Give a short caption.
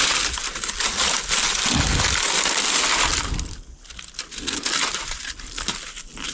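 Dry fallen leaves crackling and rustling as gloved hands brush them aside and dig a button-stage Amanita mushroom out of the leaf litter.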